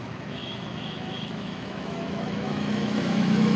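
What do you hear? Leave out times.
A motor vehicle's engine passing by.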